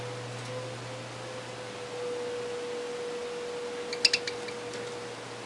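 A short burst of two or three sharp budgerigar chirps a little past three and a half seconds in, over a faint steady tone and low hum.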